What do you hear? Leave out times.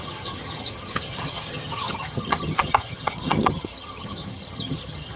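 Sharp knocks of cut bamboo pieces being tapped down into a soil bed, in two quick runs.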